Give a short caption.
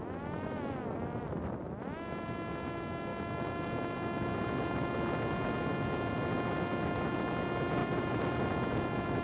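Parrot Disco fixed-wing drone's electric motor and rear pusher propeller whining in flight.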